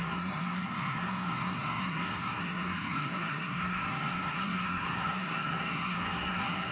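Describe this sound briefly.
BMW E36 M3 race car's inline-six engine running hard, heard from inside the stripped cockpit with road and wind noise.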